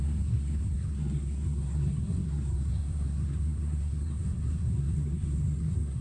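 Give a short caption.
Tractor engine running steadily, a deep, even drone with no change in speed, and a faint steady high-pitched whine above it.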